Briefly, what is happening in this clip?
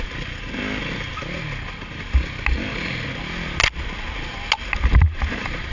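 Dirt bike engine revving up and down as the throttle is worked over rough trail, with frequent sharp knocks and clatter.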